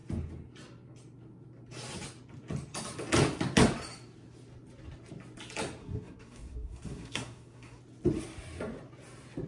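Packaging being handled while gifts are opened: irregular knocks and crinkling paper or plastic, loudest about three seconds in, with more scattered bumps toward the end.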